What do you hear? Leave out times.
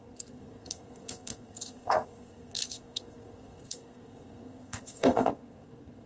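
LEGO plastic bricks clicking and snapping as pieces are pressed onto a small model and handled: irregular sharp clicks and taps.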